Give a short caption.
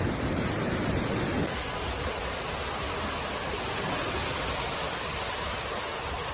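Fast-flowing floodwater rushing, a steady, full, noisy rush of a swollen river in spate.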